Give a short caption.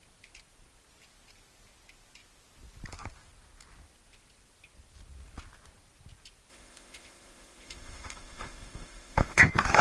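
Plastic Lego Technic parts of a built cargo plane model clicking and rattling as the model is handled and its red control levers are worked. The clicks come scattered.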